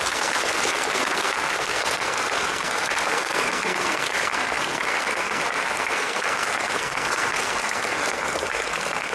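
Concert audience applauding: dense, steady clapping that eases slightly toward the end.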